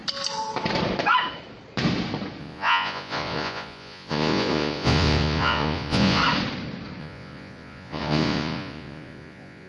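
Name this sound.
fireworks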